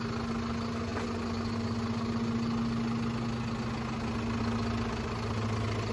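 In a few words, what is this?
truck engine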